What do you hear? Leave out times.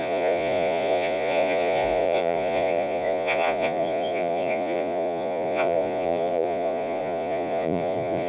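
Underwater sound picked up by a camera submerged in a swimming pool: a steady muffled hiss with scattered sharp clicks and knocks.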